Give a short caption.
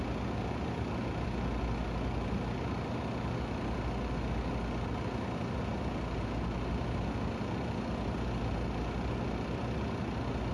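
Saltwater aquarium's pump and aeration running: a steady low hum with the noise of rising air bubbles.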